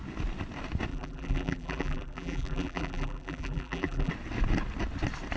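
Walking steps on a pavement, heard through a GoPro carried by the walker: irregular low thuds about twice a second, with wind buffeting the microphone over a steady street rumble.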